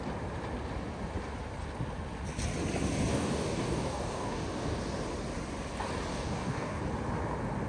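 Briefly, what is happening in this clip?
North Sea surf, waves breaking and washing in continuously.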